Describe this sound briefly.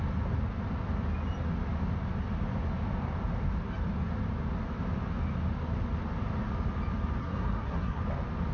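JR West 223 series 1000 subseries electric train running at a steady speed: an even rumble of wheels and running gear that does not rise or fall in pitch.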